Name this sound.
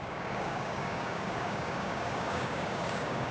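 boat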